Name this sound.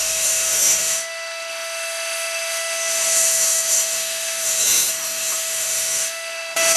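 table saw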